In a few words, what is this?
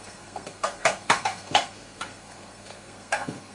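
mixing bowl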